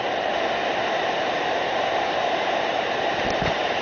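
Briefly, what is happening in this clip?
Indoor surf-simulator wave machine: a thick sheet of pumped water rushing up and over the padded ramp, a loud, steady roar of water.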